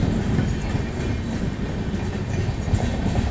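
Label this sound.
train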